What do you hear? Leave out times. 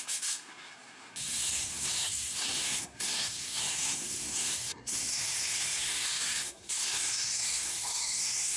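Paint spray gun hissing as it sprays mixed paint onto a steel bicycle frame and fork, in long passes broken by short stops as the trigger is let go.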